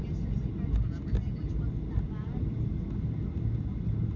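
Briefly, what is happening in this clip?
Cabin noise inside a WestJet Boeing 737 taxiing: a steady low rumble from the jet engines and the wheels rolling on the taxiway. Faint, indistinct passenger chatter and a few light clicks sit on top.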